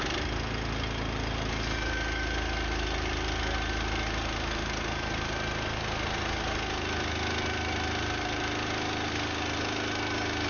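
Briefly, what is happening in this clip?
Woodland Mills HM126 portable bandsaw mill running under power, its gas engine driving the band blade through a cant as the saw head is pushed along the log. A steady engine drone with a thin, high whine over it.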